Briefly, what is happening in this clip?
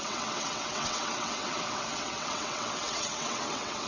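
Tough Master 1000-watt wet and dry cyclonic vacuum running at full suction through its crevice tool, a steady rush of air over a steady motor whine. Scattered sharp clicks and rattles come as grit and dirt are sucked up off the carpet.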